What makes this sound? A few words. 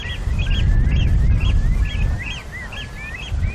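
birds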